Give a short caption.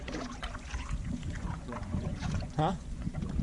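Canoe paddles dipping and pulling through calm lake water.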